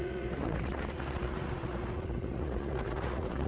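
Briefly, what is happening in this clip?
Outboard motor of a Haines Hunter 550C boat running steadily under way, a constant droning whine, with heavy wind buffeting on the microphone.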